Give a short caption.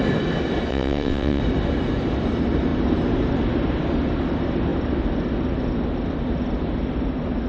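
A train passing close by.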